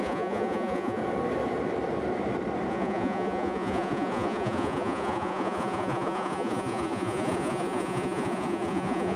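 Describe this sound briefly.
Diesel-hauled passenger train passing close by: the engine of 42 class diesel-electric locomotive 4204 running as it goes past, with the rolling of the carriages' wheels on the rails.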